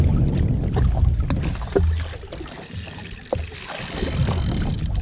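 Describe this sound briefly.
Wind buffeting the microphone in uneven low gusts, with water lapping and splashing against the hull of a jet ski drifting on the open sea, and a few scattered clicks.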